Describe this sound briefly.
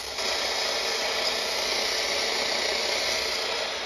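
Retekess TR102 pocket radio tuned to 549 kHz on medium-wave AM, its speaker giving a steady static hiss with no programme standing out.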